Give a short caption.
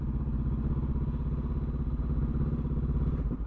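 Honda CB500X parallel-twin engine running through a Mivv Suono exhaust at low riding speed, its note shifting with the throttle a few times.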